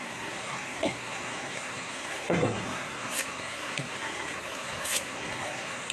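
Chopsticks clicking and tapping against a metal pot of steamed chicken thighs, about six scattered short taps, the loudest about two seconds in, over a faint steady hiss.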